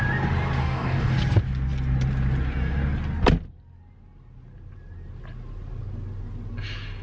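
Car idling with a steady low hum, then a car door slams shut about three and a half seconds in, the loudest sound, after which the cabin is much quieter. A short noise follows near the end.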